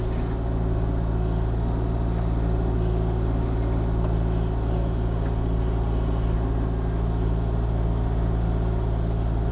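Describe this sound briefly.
Kubota KX040 mini excavator's diesel engine running steadily at working speed, powering a hydraulic Brush Hound FX-26 brush mulcher head that is chewing off tree suckers.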